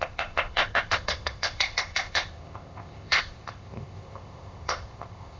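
Ringneck parakeet making a quick run of sharp clicks, about six a second, that grows louder for two and a half seconds. Two single louder clicks follow.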